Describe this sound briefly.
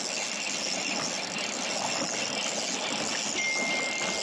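Steady hiss of wind and water around an open fishing boat.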